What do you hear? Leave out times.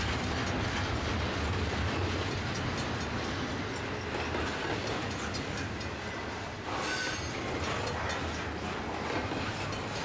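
Steel wheels of double-stack container well cars rolling past on a CN intermodal train, a steady rumble and rattle with clicking over the rails.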